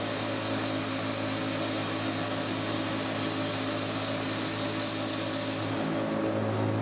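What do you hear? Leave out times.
TOS Kuřim FUT horizontal boring and milling machine running while machining: a steady mechanical hum made of several tones.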